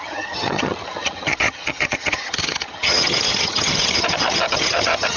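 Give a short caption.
Bamboo construction work: a quick run of knocks and taps.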